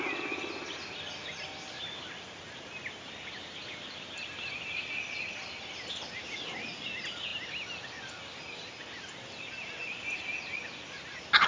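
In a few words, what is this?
turkey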